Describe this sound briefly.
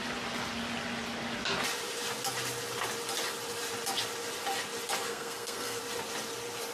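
Meat and peas sizzling steadily in a wok.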